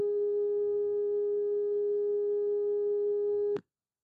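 Telephone line tone: one steady, unbroken mid-pitched tone that cuts off abruptly shortly before the end. It signals that the phone call has just been ended.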